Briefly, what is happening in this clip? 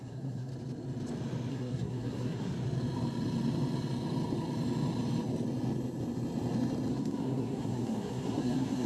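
Hand-held canister gas torch burning with a steady rushing hiss while heating a refrigerator's evaporator tubing to patch a punctured spot.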